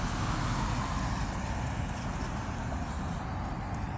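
Steady background rumble and hiss with no distinct events, a pause in the speech.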